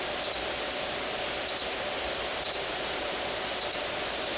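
About five faint computer mouse-button clicks, each a quick double tick, over a steady hiss of background noise.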